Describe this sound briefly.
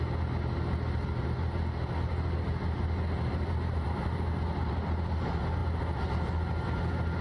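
Chizu Express HOT7000-series diesel railcar engine running steadily under load, a loud, even low drone heard from the driver's cab as the limited express runs on.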